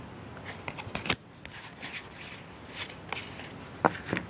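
Pokémon trading cards being handled and shuffled by hand: a series of short, soft slides and flicks of cardstock.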